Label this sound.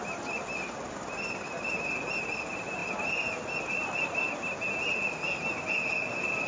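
whistle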